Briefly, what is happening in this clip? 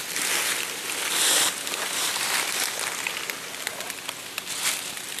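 Dry dead leaves and debris rustling and crunching as someone moves into the leaf-lined bed of a debris hut.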